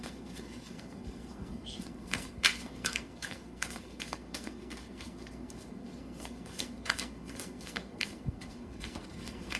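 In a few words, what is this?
playing cards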